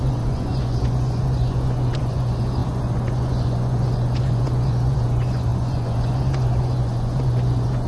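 Steady low mechanical hum over a rumbling noise, with a few faint light ticks.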